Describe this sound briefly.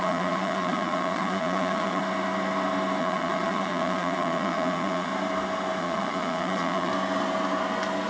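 Steady machine hum made of several constant tones, from the extruder's stepper motor and its driver.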